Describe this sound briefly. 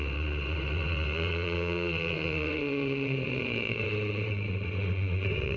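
YCF 125cc four-stroke single-cylinder pit bike engine heard from on board while lapping a circuit. It revs up and falls back again and again as the rider accelerates, shifts and brakes, with a steady hiss under it.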